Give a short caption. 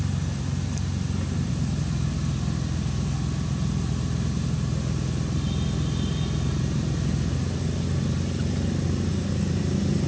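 Steady low mechanical drone, like an engine or motor running without pause.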